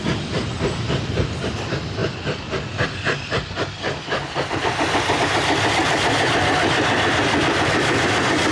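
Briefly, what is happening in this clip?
Steam locomotive chuffing in a quick even beat.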